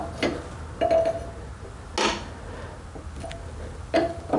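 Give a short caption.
Steel 24 mm wrench clinking against a drain plug and the tractor frame as it is fitted, turned and refitted to tighten the plug: scattered sharp metallic clicks.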